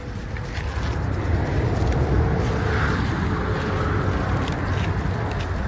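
Handheld percussion massage gun running, its head pressed against a person's body, giving a dense, low, buzzing rumble with a faint steady motor tone above it.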